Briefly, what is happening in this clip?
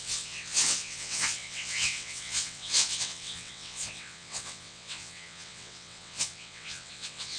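Footsteps crunching irregularly on dry leaves and twigs along a dirt path, over a steady low hum.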